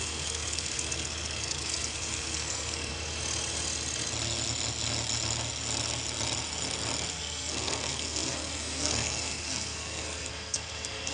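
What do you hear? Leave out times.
Wood lathe running with a steady low motor hum while a hand-held gouge cuts into a spinning wooden spindle, the steel scraping off shavings.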